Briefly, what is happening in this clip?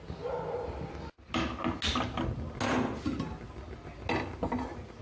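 Metal pans and utensils clinking and knocking on a gas stovetop, with stretches of liquid sounds as milk is poured and tea is made.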